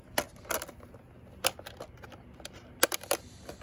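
Sharp plastic clicks and snaps as the body clips are pulled and the plastic body shell of an Arrma Typhon RC buggy is lifted off its chassis. There are about half a dozen spread-out clicks, and the loudest comes at the very end.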